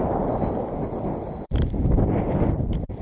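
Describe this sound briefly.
Loud, dense rumble of wind and handling on the camera's own microphone as the camera is moved about at a fence.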